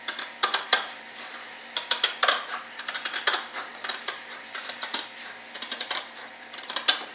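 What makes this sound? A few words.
scissors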